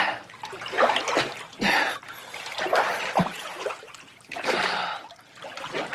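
Water splashing as someone swims, a run of uneven splashes roughly once a second.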